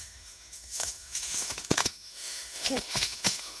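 A few short, sharp knocks and scuffs about a second apart, from handling on the mud around a landed alligator gar.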